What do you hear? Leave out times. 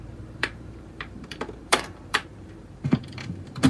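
A BSR record changer (thought to be a C142) in a Weltron 2007 running its automatic change cycle.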